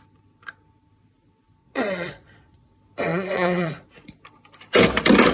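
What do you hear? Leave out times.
Plastic toy keys clicking and rattling as they are handled.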